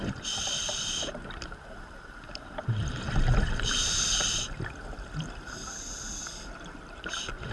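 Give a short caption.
Water noise heard from underwater.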